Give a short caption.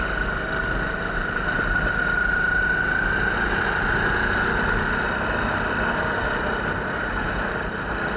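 Go-kart engine running at speed, heard from on board, its pitch rising and falling gently with the throttle.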